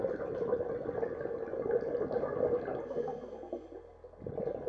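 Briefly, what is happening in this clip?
A diver breathing out through a scuba regulator underwater.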